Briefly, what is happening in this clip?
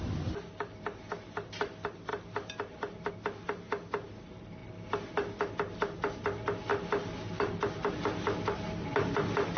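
Chef's knife chopping fresh herbs on a plastic cutting board.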